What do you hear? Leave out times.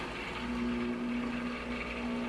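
Nespresso Vertuo Next running its first-use cleaning cycle, pumping water through the machine into a mug.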